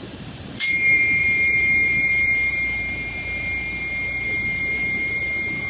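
A meditation chime struck once about half a second in, its bright attack fading fast into a long, steady ringing tone. It signals the end of shavasana, inviting rest to give way to movement.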